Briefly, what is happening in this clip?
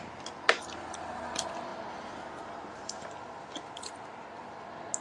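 A few sharp clicks.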